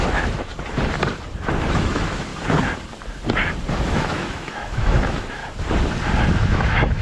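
Wind rushing and buffeting over the camera microphone while skiing downhill, rising and falling in gusts, with the hiss and scrape of skis on snow.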